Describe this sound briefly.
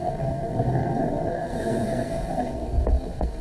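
Scuba diver breathing through a regulator underwater.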